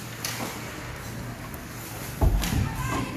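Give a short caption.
Ice hockey game play in an arena.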